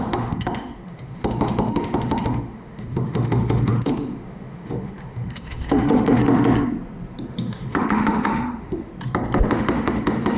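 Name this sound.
screwdriver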